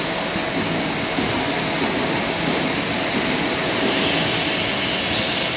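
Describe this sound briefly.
Industrial toilet-paper and kitchen-towel rewinder running with a steady mechanical whir.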